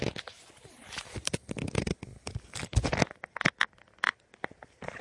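Handling noise: irregular clicks, knocks and rustling as a handheld phone camera is moved and covered and plush toys are shifted about.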